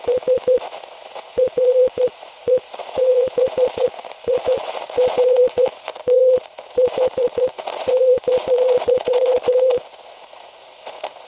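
Morse code sent as a single mid-pitched beep, keyed in quick dots and dashes over radio static with crackles. The keying stops about nine and a half seconds in, leaving only the static.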